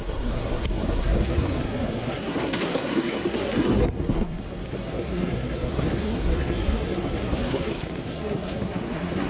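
Steady rushing of a shallow forest stream running over rocks, with wind noise on the microphone.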